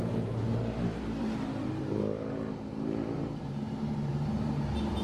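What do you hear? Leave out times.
Street traffic.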